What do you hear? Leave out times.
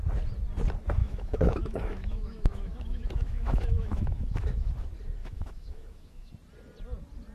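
Footsteps and handling knocks from walking downhill over grass, with wind rumbling on the microphone.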